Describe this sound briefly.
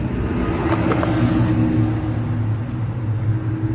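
Road traffic going by.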